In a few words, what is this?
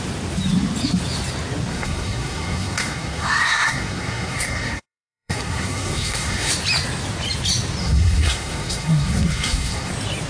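bird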